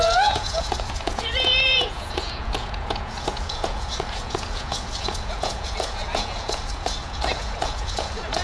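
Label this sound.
drum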